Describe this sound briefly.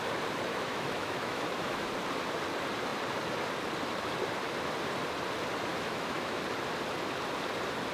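Waterfall water pouring and rushing steadily, a dense, unbroken sound of falling water.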